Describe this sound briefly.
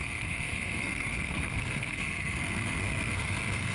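Wind rushing over a motorcycle-mounted camera at highway speed, with the bike's engine and tyre noise underneath.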